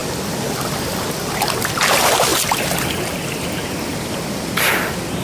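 River water rushing and lapping against a phone held at the surface, with two louder splashes, about two seconds in and near the end.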